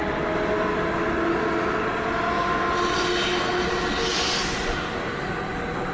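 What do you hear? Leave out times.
A train runs through the station, its whine falling slowly in pitch as it fades.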